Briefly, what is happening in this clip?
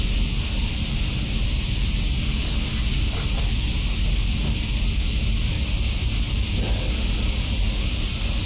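Steady hiss with a faint low rumble: room tone.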